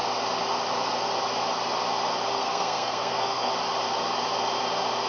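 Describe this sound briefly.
Electric router in a pivoting sled running at full speed and cutting a curved profile into a spinning sanding drum turned by a Shopsmith: a steady high whine with the bit's cutting noise.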